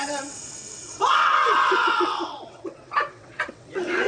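A man crying out in pain while being tattooed: one long, high cry about a second in that slowly falls in pitch, followed by a few short clicks.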